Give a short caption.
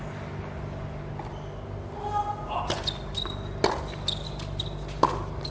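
A short tennis rally on a hard court.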